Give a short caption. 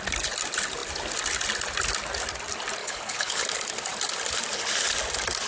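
Stream water running through an aluminium gold-prospecting sluice box, with gravel and small stones ticking and rattling as they are washed over the riffles and mat.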